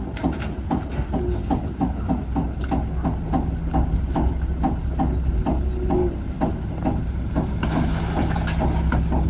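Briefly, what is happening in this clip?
Mack MR garbage truck's diesel engine running with a rapid clatter, revving up for two long stretches while the Heil Powertrak rear loader's hydraulic packer cycles.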